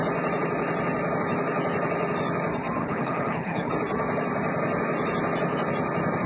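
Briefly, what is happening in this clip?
Bernina sewing machine with a walking foot stitching steadily at a fast, even rate.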